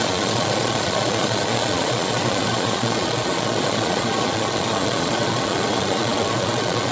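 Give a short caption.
Steady hissing and bubbling of flour-dredged chicken boiling hard in water in a lidded skillet, the water newly added to the hot pan for gravy.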